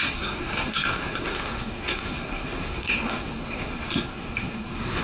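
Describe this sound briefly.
Someone eating sauce-coated seafood boil: crab and shrimp shells cracked and pulled apart by hand, with chewing and biting.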